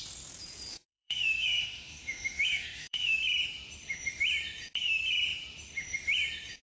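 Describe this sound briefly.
A sequence of separately cut insect sounds.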